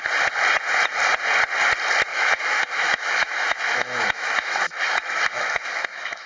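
Audience clapping in unison, a steady rhythmic beat of about four claps a second, fading out and stopping near the end.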